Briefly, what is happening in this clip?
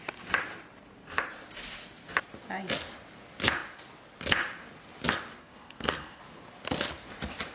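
Chef's knife dicing an onion on a wooden cutting board.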